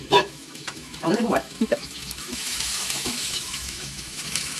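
Hot cooking oil sizzling in a wok as food fries, the frying hiss swelling about two and a half seconds in.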